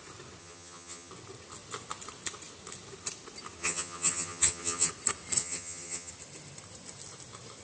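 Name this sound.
guinea pig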